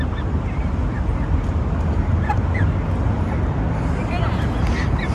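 Canada geese giving short, scattered calls, a few every second or so, over a steady low background rumble.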